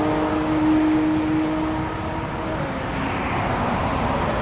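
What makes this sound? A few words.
sports car engine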